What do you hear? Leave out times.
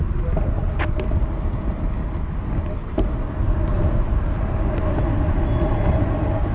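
Trick scooter rolling fast over asphalt: a loud, steady low rumble of the wheels, with wind buffeting the microphone.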